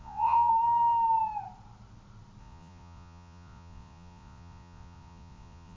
tawny owl calling ... xlr mics in a SASS on tripod to Zoom H5 ... bird calls then is quiet ... calls at 2:28 ... then regularly every minute ... ish ... contact call for the female ... or boundary call to show territory ..? no idea ...